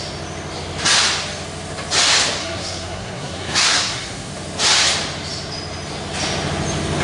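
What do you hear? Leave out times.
Three-cavity automatic PET bottle stretch-blow moulding machine running.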